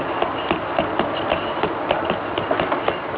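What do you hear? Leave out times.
A child's shoes running on a paved street.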